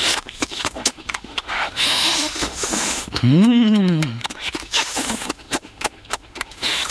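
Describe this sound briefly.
Wet, close-up chewing, lip-smacking and sucking of a person eating roasted chicken with his hands, a dense run of sharp smacks and slurps.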